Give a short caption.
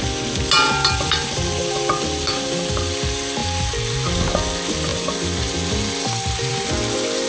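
Woodcocks searing in olive oil and duck fat in an enamelled cast-iron casserole, sizzling steadily, with a few sharp knocks of a wooden spoon against the pot as the birds are turned.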